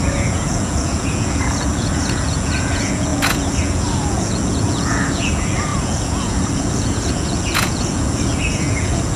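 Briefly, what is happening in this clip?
Forest ambience: a steady high insect drone with scattered short bird chirps and calls, and a few sharp clicks.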